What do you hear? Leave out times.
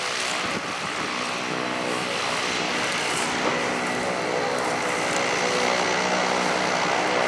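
A light propeller plane's engine running at high power for a takeoff run.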